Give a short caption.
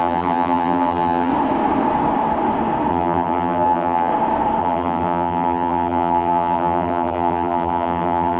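Inside a Kawasaki Heavy Industries C151 metro train running through a tunnel: a steady rumble of wheels on rail with a whine of steady tones on top.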